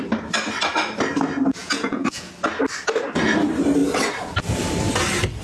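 Kitchenware being handled and set down: a quick run of clicks and knocks, turning into denser clatter and rubbing about halfway through.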